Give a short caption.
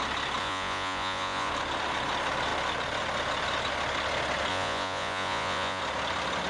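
Caterpillar C12 inline-six diesel engine of a 2000 Freightliner FLD120SD dump truck idling steadily.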